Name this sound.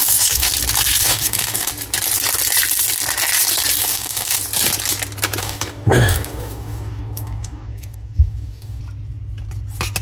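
foil wrapper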